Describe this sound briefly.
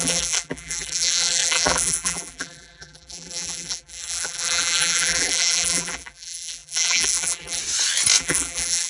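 A pile of broken costume jewelry pieces and glass beads rattling and clinking as they are stirred and sifted by hand, in irregular bursts with short pauses, with some rustling.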